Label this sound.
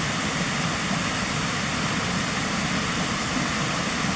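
stream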